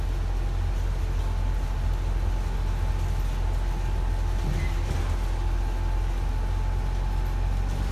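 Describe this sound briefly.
ADL Enviro 400 double-decker bus's rear-mounted diesel engine pulling under way, heard inside the cabin: a low engine drone under a thin, steady turbocharger whine that shifts in pitch a few times.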